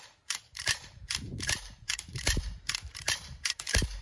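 Umarex Glock 19X CO2 blowback airsoft pistol firing a string of about six shots, roughly one every 0.8 s, each a sharp crack, with fainter clicks between them.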